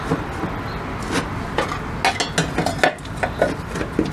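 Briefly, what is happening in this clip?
Rag rubbing paste wax onto a steel screwdriver shank: a steady scrubbing noise that swells and eases.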